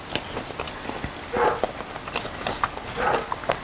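A man biting into a toasted grilled cheese sandwich and chewing: faint crunches and soft mouth sounds.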